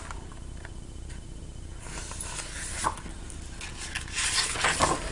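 Page of a large picture book being turned: faint paper rustles, a short one about two and a half seconds in and a longer one near the end.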